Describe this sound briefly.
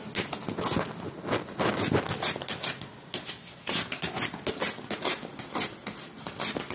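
Wax strips being rubbed down onto and ripped off a man's wax-coated hairy leg: irregular runs of short crackles and tearing rips with brief pauses, a few single rips louder than the rest.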